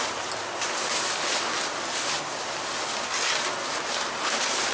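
Plastic tarp rustling and crinkling as it is pulled and bunched up by hand, with a few louder crackles in the second half.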